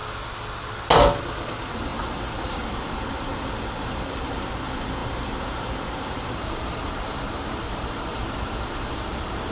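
A drinking glass set down on a sink, one sharp clink with a brief ring a little over half a second in.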